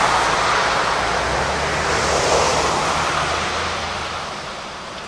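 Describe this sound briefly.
Meitetsu Tanigumi Line electric tramcar running on the track: a low motor hum that steps in pitch and a rumble of wheels on rail.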